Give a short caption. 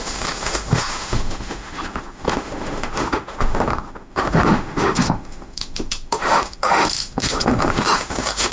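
Baseball trading card packs being torn open by hand: wrappers tearing and crinkling, with irregular short clicks and rustles as the cards are handled.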